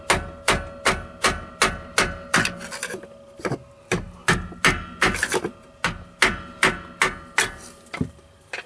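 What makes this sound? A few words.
hammer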